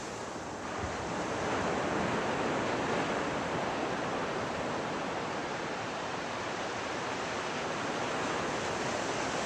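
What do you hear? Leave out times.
Ocean surf breaking on a beach: a continuous rush of waves that swells and eases.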